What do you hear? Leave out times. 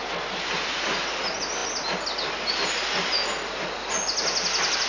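Double-headed steam train working hard as it approaches from a distance, its exhaust a steady, noisy chuffing. Birds sing and chirp over it, with short trills.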